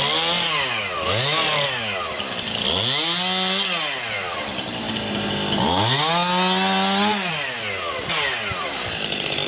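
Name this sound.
chainsaw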